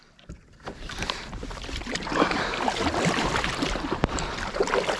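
Water splashing and sloshing against a kayak, with a few sharp knocks of gear being handled.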